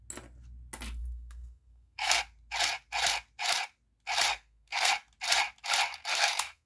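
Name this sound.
sewing machine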